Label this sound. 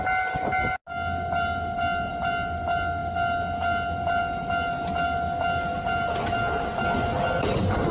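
train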